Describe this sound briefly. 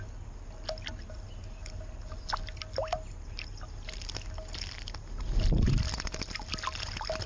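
Common starlings bathing in a shallow stone birdbath.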